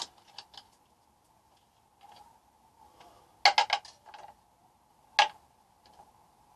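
Small plastic paint pots and their caps clicking and clacking as they are handled and set down on a table. A few light clicks come near the start, a quick cluster of sharp clacks about three and a half seconds in, and one more sharp click shortly after, over a faint steady hum.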